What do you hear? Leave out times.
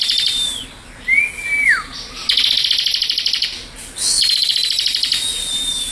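A caged bar-winged prinia (ciblek) singing vigorously and without pause.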